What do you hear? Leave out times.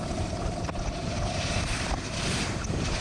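Wind buffeting the microphone over the hiss of bicycle tyres rolling through water on a rain-soaked road, heard while riding in heavy rain.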